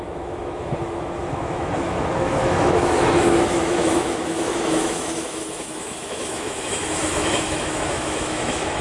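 Shinano Railway 115-series electric train running across a steel truss bridge as it approaches, a continuous rumble with a steady tone that swells about three to five seconds in. Near the end a train horn sounds, one steady note held for over a second.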